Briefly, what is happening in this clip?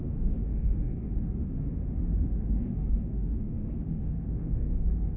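Airbus A320 on its takeoff roll, heard from inside the cabin: a loud, steady low rumble of the engines at takeoff thrust and the wheels on the runway, with scattered light rattles.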